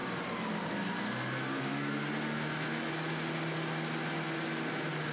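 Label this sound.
snowmobile engine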